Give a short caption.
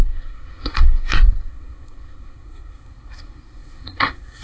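Hands handling a ring-bound paper-covered book and small cardstock pieces.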